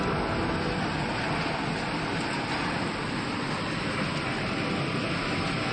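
Storm wind and heavy rain: a steady rushing noise.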